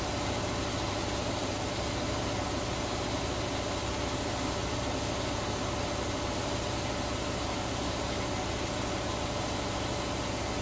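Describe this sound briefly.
Front-loading washing machine running a wash cycle: a steady motor hum with the drum turning the water.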